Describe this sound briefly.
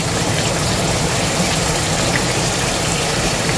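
Mutton pieces sizzling steadily in oil in a pan on a low gas flame as they brown.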